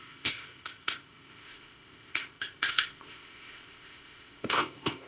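Metal spoon clinking and scraping against small glass bowls while ground spices are spooned out into a larger bowl: a scattering of sharp clinks in a few small clusters.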